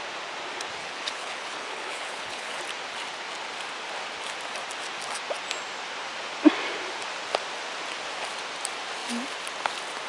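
Light rustling and small clicks of grass and forest-floor litter being handled close by, over a steady soft hiss, with one sharper short knock about six and a half seconds in.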